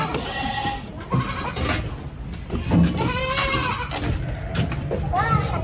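Sheep bleating several times.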